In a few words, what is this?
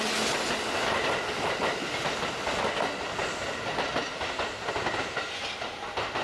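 electric train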